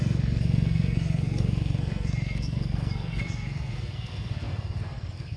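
Low, steady hum of a vehicle engine, slowly fading away.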